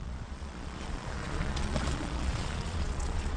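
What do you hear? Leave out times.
Wind buffeting the camera microphone: a steady, loud rushing rumble.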